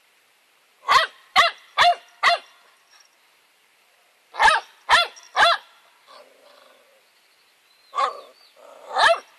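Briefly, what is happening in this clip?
Puppy barking in short, high-pitched yaps: four quick barks, a pause, three more.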